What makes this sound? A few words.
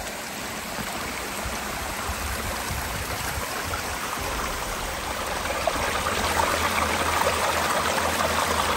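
stream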